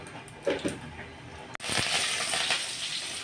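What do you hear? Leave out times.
Hot oil in a kadai sizzling and spluttering loudly as a tempering of chana dal, mustard seeds and curry leaves fries.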